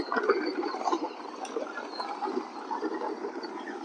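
Leather bridle and bit being handled and slipped over a horse's head: continuous rustling with scattered small clicks.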